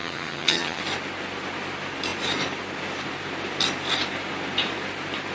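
Steel spoon clinking lightly against a steel bowl while scooping sugar syrup: a few faint clicks, some in pairs, over a low steady hum.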